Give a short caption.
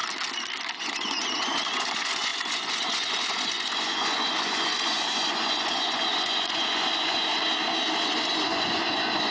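Peg Perego battery-powered ride-on toy jeep driving, its electric motors and plastic gearboxes whining steadily with the hard plastic wheels rolling over the road.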